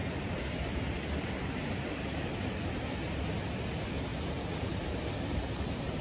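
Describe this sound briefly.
Steady rush of a shallow mountain stream running over rocks.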